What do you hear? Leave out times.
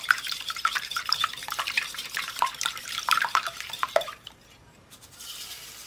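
Kitchen handling sounds on a glass mixing bowl.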